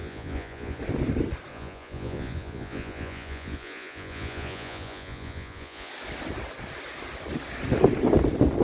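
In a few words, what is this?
wind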